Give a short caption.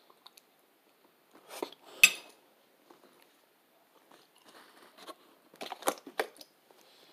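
Close-miked eating: biting and chewing food, with irregular clicks, rustles and clinks, and a few sharper knocks now and then.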